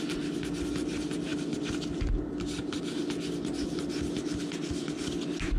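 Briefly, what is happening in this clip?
Stack of 2019 Heritage Minor League baseball cards being flipped through by hand, the cards sliding and rubbing against each other with light ticks.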